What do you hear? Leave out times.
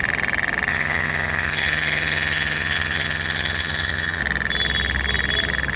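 Toy pop-pop steam boat running on the water, its heated boiler and tubes making a rapid, steady putt-putt rattle.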